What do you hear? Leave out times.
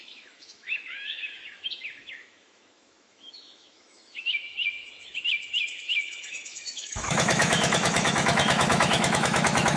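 Birds chirping and singing.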